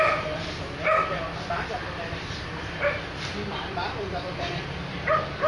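A dog barking: short single barks a second or two apart, the first two loudest.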